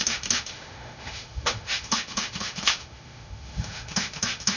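Hand-pumped trigger spray bottle of diluted no-rinse dog shampoo being squirted onto a dog's paws. The squirts come in quick runs of short hisses, a few strokes a second, with pauses of about a second between runs.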